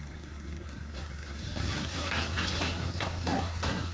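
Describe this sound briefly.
Diesel engine of a CAT 935 track loader running steadily.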